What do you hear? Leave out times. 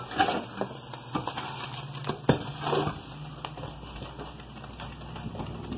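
Scattered light taps and handling noises as a glass serving bowl and a stainless steel skillet with a spatula are moved about.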